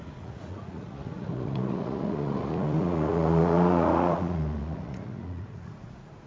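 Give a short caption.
A motor vehicle passing on the street.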